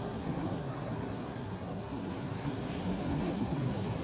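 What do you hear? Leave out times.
Sea waves breaking on the shore.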